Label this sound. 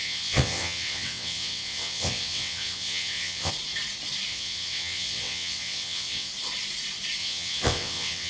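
kitchen knife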